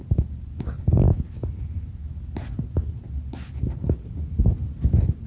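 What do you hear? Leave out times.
Irregular low thumps and rumbling on a phone's microphone.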